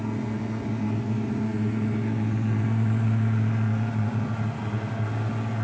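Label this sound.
thermal fogger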